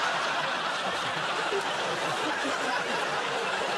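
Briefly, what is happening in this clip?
Studio audience laughing loudly and steadily as a crowd.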